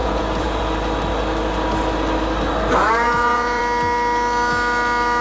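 Fire engine's pump engine running steadily at raised RPM. About two and a half seconds in, a second, higher-pitched steady whine spins up and holds: the priming pump engaged to draw air out of the hard suction hose while drafting.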